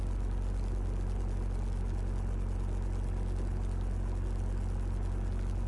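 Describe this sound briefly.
Robinson R22 Beta II helicopter's four-cylinder Lycoming O-360 piston engine running steadily, with the main rotor turning overhead, heard from inside the open cabin. The sound is loud and even.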